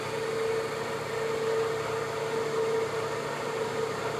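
IMAT BC18 vacuum pug mill and its vacuum pump running steadily: an even machine hiss with a steady mid-pitched whine.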